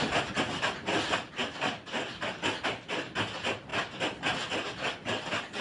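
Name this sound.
furniture rattling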